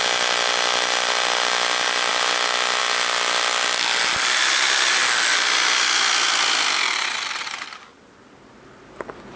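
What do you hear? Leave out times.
Einhell TH-RH 800E rotary hammer drilling into stone.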